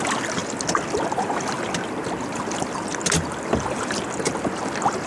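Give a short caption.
Kayak paddling on calm water: small irregular splashes and drips from the paddle over a steady wash of water.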